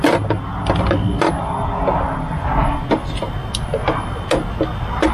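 White PVC pipe pieces knocking and clacking together as they are handled and pushed into PVC fittings in a dry fit: a string of irregular, sharp, hollow plastic taps.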